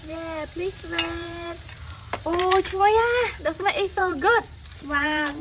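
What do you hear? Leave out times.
A woman talking, with shellfish in their half-shells sizzling faintly on a grill beneath her voice.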